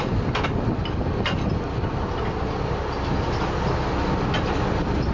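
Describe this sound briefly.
Fishing trawler's engine running steadily with a low rumble.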